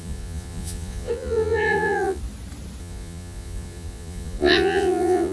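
Sphynx cat meowing twice at birds outside the glass, two drawn-out calls of about a second each, the first sliding slightly down in pitch. A light click comes near the end.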